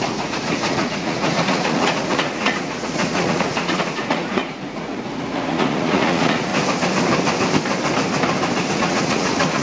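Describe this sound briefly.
A train hauled by a GWR Modified Hall 4-6-0 steam locomotive runs with a fast rhythmic clatter.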